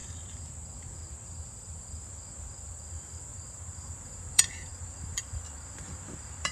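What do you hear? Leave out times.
A steady high-pitched chirring of insects, broken by scattered sharp clinks of a metal spoon against ceramic plates and a plastic burger press.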